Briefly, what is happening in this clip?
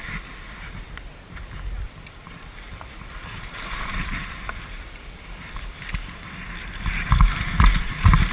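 Skis hissing and swishing through deep powder snow, with a low rumble.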